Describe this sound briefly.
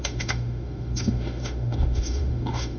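Crushed ice being scooped and hand-packed into balls in a stainless steel bowl: scattered crunches, short scrapes and clinks of ice against the metal bowl. A steady low hum runs underneath.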